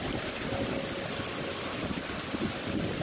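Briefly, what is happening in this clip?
Heavy thunderstorm rain falling steadily.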